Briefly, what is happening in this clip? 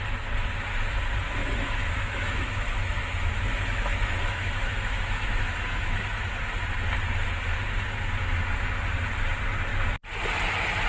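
Beef strips, bell peppers and onions stir-frying in oil in a stainless steel pot: a steady sizzling hiss over a low, even rumble.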